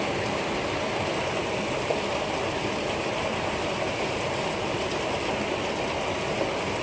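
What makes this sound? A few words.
running water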